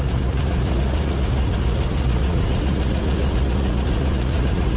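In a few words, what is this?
airboat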